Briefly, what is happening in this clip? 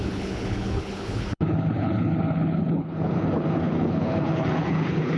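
Twin Yamaha 300 outboard motors running a boat at speed.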